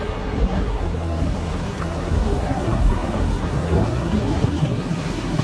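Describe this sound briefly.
Rain falling steadily.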